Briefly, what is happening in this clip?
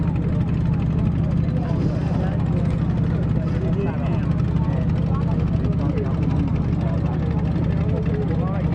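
A boat's engine running steadily with a constant low hum, with faint voices of people talking over it.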